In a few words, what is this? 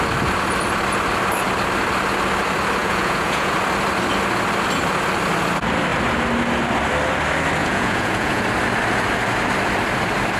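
traffic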